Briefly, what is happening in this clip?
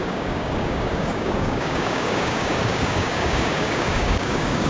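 Boiling geyser water giving off a steady rushing noise, with a few small brief knocks.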